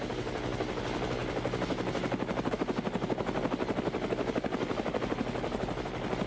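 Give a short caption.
A spinning rotor whirring steadily, with a fast, even pulsing chop like a helicopter's.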